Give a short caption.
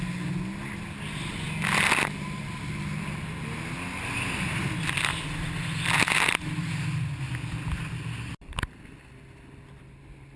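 Jet ski engine running at speed, its pitch rising and falling with the throttle over the waves, with several sudden bursts of water spray crashing over the ski.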